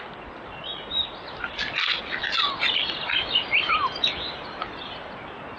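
A roe deer up against the trail camera: a cluster of close crunching, scraping clicks about two seconds in, lasting a couple of seconds, over faint birdsong.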